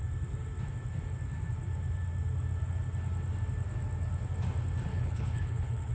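Diesel-electric locomotive running with a steady low rumble at a station, with a couple of faint clicks about four and a half seconds in.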